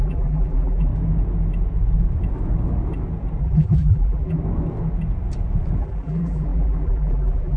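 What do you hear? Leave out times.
Steady low rumble of engine and tyre noise heard from inside a moving car's cabin.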